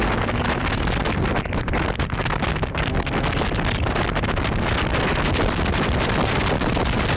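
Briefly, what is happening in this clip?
Car engine heard from inside the cabin.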